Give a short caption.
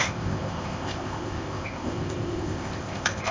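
Steady hum of a parked airliner's cabin air conditioning.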